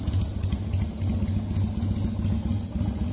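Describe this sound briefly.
Custom Patagonian 250 bobber's 250 cc V-twin engine idling steadily.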